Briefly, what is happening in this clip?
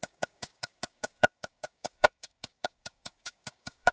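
Wooden pestle pounding chilies and garlic in a wooden mortar.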